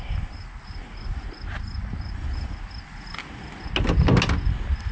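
Car door handle and latch of a 1971 Corvette clicking as the driver's door is unlatched: a quick cluster of sharp clicks and a clack about four seconds in, over a low rumble and a faint high chirp repeating about four times a second.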